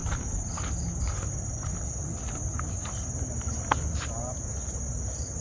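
Steady high-pitched drone of insects such as crickets or cicadas, with the walker's footsteps as faint clicks and a sharp click about three and a half seconds in.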